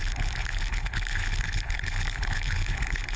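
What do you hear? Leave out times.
Steady rush of wind buffeting the microphone of a camera on a moving bicycle, mixed with the rumble of tyres rolling over a dirt road.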